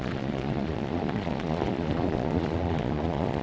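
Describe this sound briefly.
Blizzard wind buffeting the microphone: a steady, low rushing noise with no distinct events.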